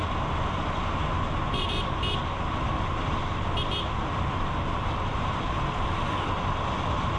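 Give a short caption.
Steady road traffic noise.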